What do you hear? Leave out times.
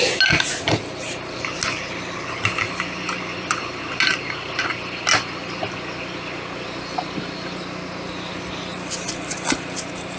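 Gloved hands handling trading cards and plastic card holders, making a scattering of light clicks and taps.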